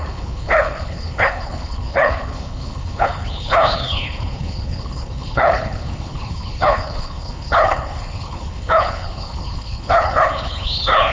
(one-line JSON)
{"title": "Shuishang Ln., Puli Township - Birds singing", "date": "2016-04-20 07:12:00", "description": "Bird sounds\nBinaural recordings\nSony PCM D100+ Soundman OKM II", "latitude": "23.93", "longitude": "120.90", "altitude": "758", "timezone": "Asia/Taipei"}